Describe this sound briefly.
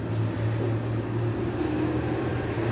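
An engine running nearby.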